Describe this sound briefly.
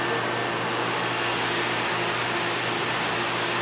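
Steady hum and hiss of aquarium equipment running: the pumps and water circulation of a saltwater holding system.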